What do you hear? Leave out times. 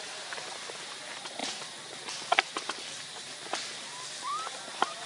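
Baby macaque giving short rising squeaks.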